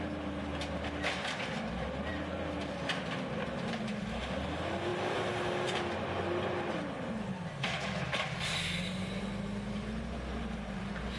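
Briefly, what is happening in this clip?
Natural-gas automated side-loader garbage truck's engine revving up and falling back again and again as it drives the hydraulic arm lifting and dumping a cart. Several sharp metal clanks come in between.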